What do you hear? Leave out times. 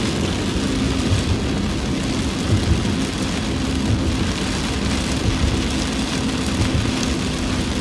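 Heavy rain falling on a car's windshield and roof, heard from inside the cabin while driving, over a steady low hum of the engine and tyres on the wet road.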